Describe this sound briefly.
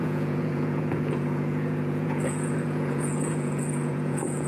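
Steady electric motor hum.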